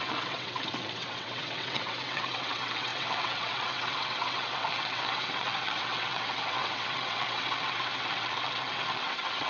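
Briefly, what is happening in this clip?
Hot oil sizzling steadily around plantain chunks in their first fry, before they are smashed and fried again.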